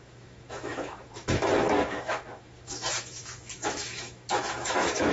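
Trading cards and an opened booster-pack wrapper being handled: rustling and crinkling in several short bursts, with a bump about one and a half seconds in.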